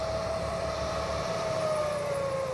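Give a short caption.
IMT 549 tractor running in the field with an Agria pneumatic corn planter mounted behind.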